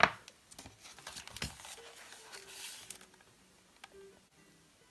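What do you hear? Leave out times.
Hands handling a spiral-bound paper notebook: paper rustles, brushes and a few sharp scrapes and taps.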